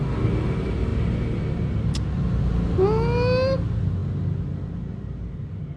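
A puppy gives one short rising whine about two and a half seconds in, over a low rumble that fades toward the end.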